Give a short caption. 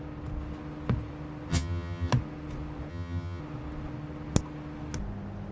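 Plastic LEGO bricks being clicked and pressed together by hand: a scattering of small sharp clicks and snaps.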